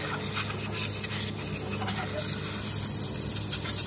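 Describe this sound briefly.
Compressed-air blow gun hissing in long blasts that swell and ease as it blows out a stripped Toyota 1KZ-TE diesel engine block, with a steady low hum underneath.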